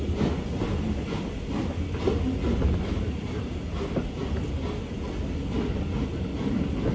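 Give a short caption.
Steam-hauled passenger train running along the line, heard from a carriage: a steady low rumble of the carriages' wheels on the track, with some clickety-clack.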